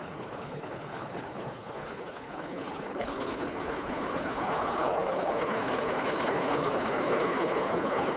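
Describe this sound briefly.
Electric train running past.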